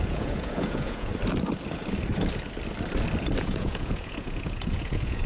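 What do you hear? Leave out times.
Mountain bike ridden down a dirt enduro trail: tyres rolling over the ground and the bike rattling and knocking over bumps, with wind buffeting the microphone.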